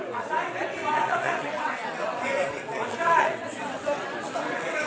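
Several people talking over one another at once in a large hall: indistinct overlapping voices of a heated commotion.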